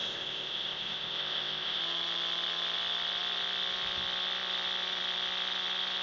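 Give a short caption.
O.S. 50 Hyper two-stroke nitro glow engine of a Hirobo SDX 50 RC helicopter running steadily on the ground.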